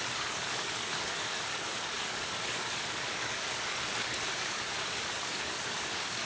Gutsbezirk Reinhardswald, Deutschland - Steinköhlerpfad Mühlbach01
Gutsbezirk Reinhardswald, Germany, 5 June 2012